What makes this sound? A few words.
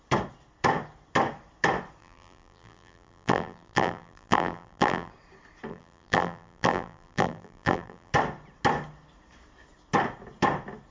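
mallet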